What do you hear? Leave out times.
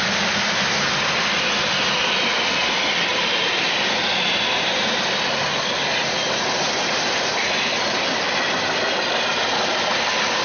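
Freight train cars rolling past close by, their wheels running steadily and loudly on the rails without a break.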